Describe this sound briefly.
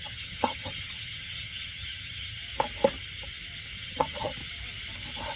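A large kitchen knife cutting grilled cow udder on a wooden chopping board: a few sharp knocks of the blade hitting the board.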